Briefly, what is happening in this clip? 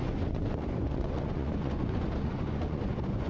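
Loud, steady rush of wind buffeting a microphone held out of a passenger train running at speed, over the low rumble of the train on the track.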